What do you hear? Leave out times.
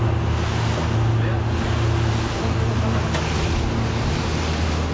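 Fishing boat's engine running steadily while under way, a constant low drone over the rush of water along the hull and wind on the microphone.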